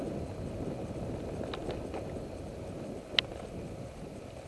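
Bicycle tyres rolling over an unpaved dirt and gravel road, a steady low rumble with a few small clicks just before the middle and one sharper click a little past it.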